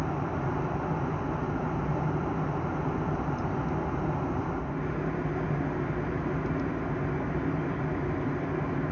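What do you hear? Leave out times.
Steady cabin noise of a Boeing 737 MAX 8 at cruise: a constant deep rush of airflow and engine drone, heard from a window seat beside the CFM LEAP-1B engine. Its tone shifts slightly a few times.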